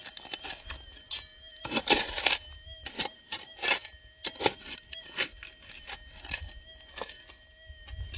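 Short shovel digging into stony gravel: repeated scrapes and clacks of the blade against rock and loose stones, loudest around two seconds in, over a faint steady tone from the metal detector's threshold.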